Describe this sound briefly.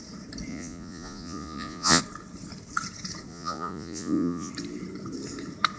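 Puppies suckling at their mother's teats: scattered, irregular wet smacking and sucking clicks.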